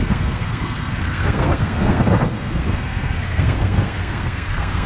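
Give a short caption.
Motorcycle being ridden on a wet road.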